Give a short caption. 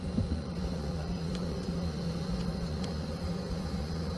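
Cabin noise of a Boeing 717 taxiing: a steady hum from its rear-mounted Rolls-Royce BR715 turbofans at low thrust over a low rumble.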